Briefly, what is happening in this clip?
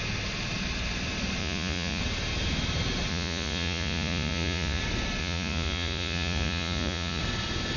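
Tour helicopter's turbine and main rotor heard from inside the cabin during lift-off and climb: a steady low rotor thrum with a thin high turbine whine over it.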